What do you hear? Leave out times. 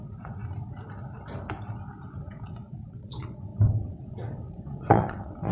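Sauce simmering in a frying pan as a cornflour slurry is poured in and stirred to thicken it.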